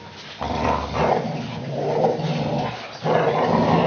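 Dogs growling in play during a tug-of-war over a toy: two long, low growls, the first starting about half a second in, the second just after it and lasting until near the end.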